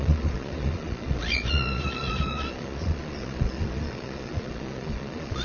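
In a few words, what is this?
cockatiel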